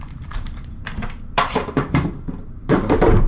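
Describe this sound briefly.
Hockey card packs being opened by hand: foil wrappers tearing and crinkling in irregular bursts, with light clicks and knocks from handling the metal tin and cards.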